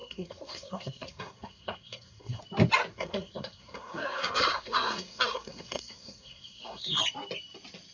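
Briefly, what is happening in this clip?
Domestic chickens clucking.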